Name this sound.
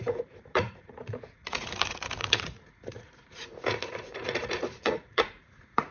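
playing cards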